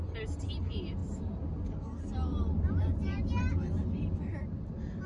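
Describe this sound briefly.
Steady road and engine rumble inside a car driving at highway speed, with high-pitched voices talking and calling out now and then.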